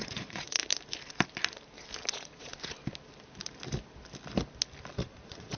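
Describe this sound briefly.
Slime being squished, stretched and poked by hand, giving a continual run of irregular small clicks and pops.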